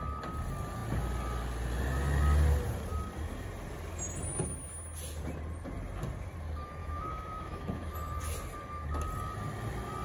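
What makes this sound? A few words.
garbage truck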